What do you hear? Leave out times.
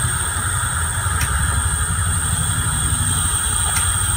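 Steady hiss of hot air blowing from a hot air rework station's Quadra-Flow nozzle, set to about 12–13 psi, onto a surface-mount chip to reflow its solder.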